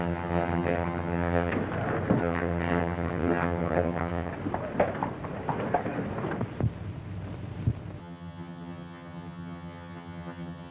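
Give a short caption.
Hoofbeats of several horses on a dirt street.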